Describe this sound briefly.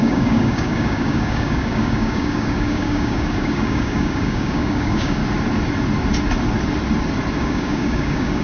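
Cabin noise of a Boeing 787-10 taxiing after landing: a steady low rumble from the engines at taxi idle.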